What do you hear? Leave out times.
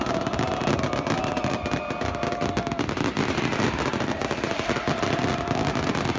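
A huge football crowd of supporters singing a chant together, with firecrackers and bangers crackling and popping through it.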